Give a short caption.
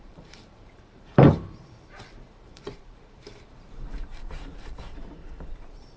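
Knives cutting and scraping raw meat from bones on wooden cutting boards: scattered scrapes and clicks, with a few sharp knocks on the boards.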